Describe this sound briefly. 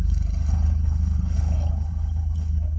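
A Volvo A-traktor's engine idling steadily with a rapid, even pulse, just after it has started.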